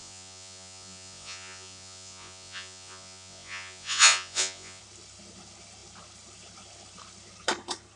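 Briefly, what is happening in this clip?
Kitchen clatter of utensils and cookware.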